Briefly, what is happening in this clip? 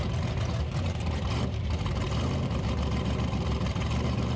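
Mega truck's engine running steadily and loudly, heard from inside its open roll-cage cab.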